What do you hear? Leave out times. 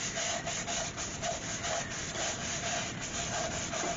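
A hand rubbing sanding sealer into the smooth surface of an ash bowl on the lathe: a quiet, continuous, scratchy rubbing of skin on wood. A faint steady hum sits underneath.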